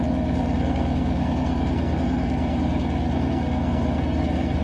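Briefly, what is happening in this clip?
Ford S550 Mustang's 5.0 V8 idling steadily and loud with its intake runner control valves replaced by block-off plates. An uncapped vacuum port left open is leaking, so it is running very rich.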